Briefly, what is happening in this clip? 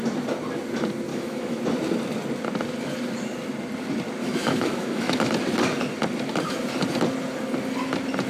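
Cabin sound of a JR 115 series electric train running: a steady hum of the running gear with the clicks of the wheels over rail joints.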